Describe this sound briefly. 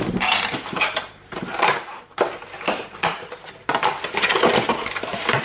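Cardboard packaging being handled: rustling and scraping as a small cardboard box is slid out of a larger carton, with several sharp knocks.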